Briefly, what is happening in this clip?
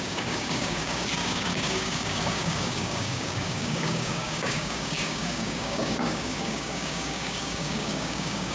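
Kitchen tap running steadily into a sink while dishes are washed.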